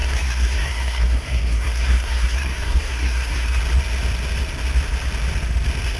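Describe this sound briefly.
Wind buffeting the microphone of a camera mounted on a moving motorcycle, a steady low rumble, with the motorcycle's running and road noise underneath.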